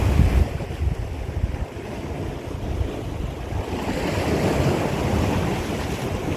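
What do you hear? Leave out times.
Sea waves breaking and washing over a rocky shoreline.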